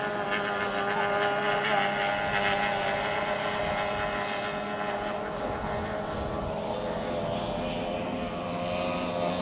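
Several racing outboard hydroplanes running at speed together, their two-stroke outboard motors making a steady drone of overlapping engine tones that waver slightly as the boats run the course.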